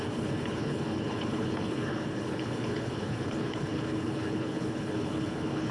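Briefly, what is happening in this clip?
Nankai Ferry car ferry under way: a steady low rumble with a constant hum from the ship. Now and then faint short clicks and ticks sound over it.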